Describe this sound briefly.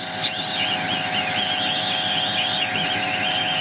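A small metal lathe running with a large twist drill boring into a red plastic workpiece.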